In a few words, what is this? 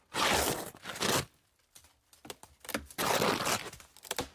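soil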